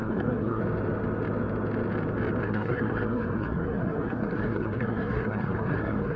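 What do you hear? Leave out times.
Cabin noise inside a Bombardier CRJ700 in flight: the steady drone of its rear-mounted General Electric CF34 turbofan engines and rushing airflow, with a strong low hum throughout.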